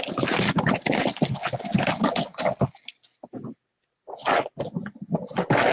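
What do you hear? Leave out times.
Plastic shrink wrap being torn and crinkled off a cardboard trading-card box, and the box and its foil packs handled, in runs of crackling and rustling with short pauses.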